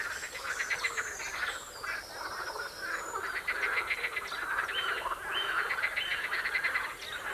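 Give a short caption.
A dense, continuous chorus of marsh frogs croaking from the water, many calls overlapping. Songbirds sing high above the chorus now and then.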